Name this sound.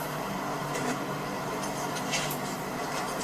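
TV audio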